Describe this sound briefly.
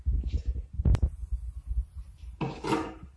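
Irregular low thumps and knocks.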